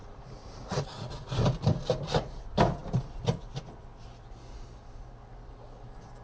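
Clay Biscotto pizza stone being slid into a Gozney Arc XL pizza oven: a run of scrapes and knocks as the stone rubs across the oven floor, the loudest knock a little under three seconds in, then it goes quieter.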